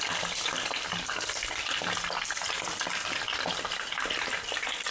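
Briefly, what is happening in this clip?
Chicken wings pan-frying in shallow hot oil in a skillet.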